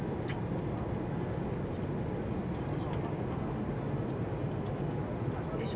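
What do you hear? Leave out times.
Steady low rumble inside the cabin of an Airbus A330-300 taxiing after landing: engine and rolling noise carried through the fuselage.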